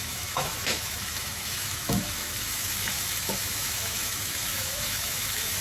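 Chopped vegetables (onion, carrot, capsicum and tomato) sizzling steadily in hot oil in a kadhai while being stirred with a silicone spatula. A few short knocks against the pan, the loudest two close together about half a second in.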